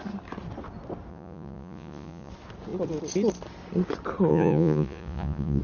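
A person's voice making two short wordless sounds, the first about two and a half seconds in and the second, longer one about four seconds in.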